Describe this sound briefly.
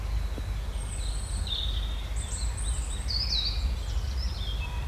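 Garden birdsong: several small birds chirping and singing over a steady low rumble.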